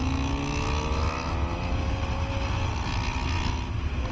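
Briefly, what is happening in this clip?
Sport motorcycle engines revving up and down while riding, with several rising and falling sweeps in pitch and at times more than one engine at once.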